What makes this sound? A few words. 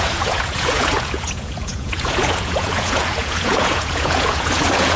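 ocean waves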